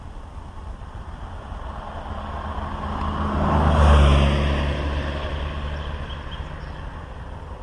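A motor vehicle driving past, growing louder to a peak about three and a half seconds in and then fading away, with a low engine hum under the tyre noise.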